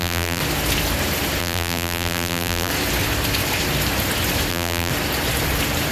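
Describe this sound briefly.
Steady rain falling outside a window, a continuous hiss of many small drops landing on surfaces.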